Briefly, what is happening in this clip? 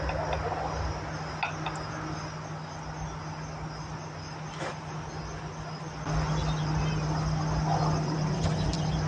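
Crickets chirring steadily, a high even trill, over a low steady hum.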